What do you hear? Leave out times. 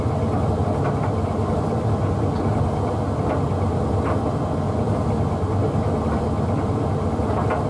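Hoover Visiontech Infinity tumble dryer running a drying program, its motor and drum turning steadily with the laundry tumbling inside. Faint clicks sound now and then over the steady hum.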